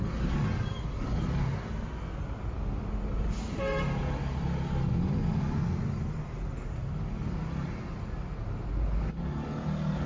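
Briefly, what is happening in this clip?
Dense, slow city traffic heard from a motorcycle: engines running and revving up and down nearby, with a car horn tooting.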